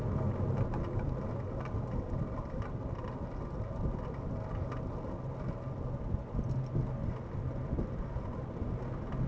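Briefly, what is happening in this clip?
Wind rumbling on the microphone of a camera on a moving bicycle, with tyre noise on the road and a few faint clicks and rattles.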